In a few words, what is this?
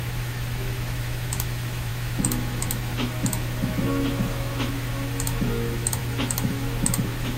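computer mouse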